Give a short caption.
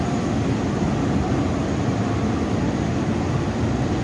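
Bread crumb production machinery running: a motor-driven vibrating sieve shaking crumbs through its mesh, together with the rest of the crumb plant, making an even mechanical noise that holds steady throughout.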